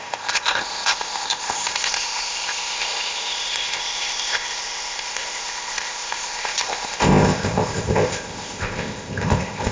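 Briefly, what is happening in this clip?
A serving spoon knocking and scraping against ceramic dinner plates as mashed potato and vegetables are served, in a string of sharp clinks and taps.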